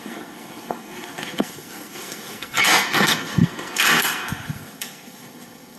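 A door between house and garage being opened and shut: a light latch click, then two loud knocks about a second apart, each with a short ringing tail.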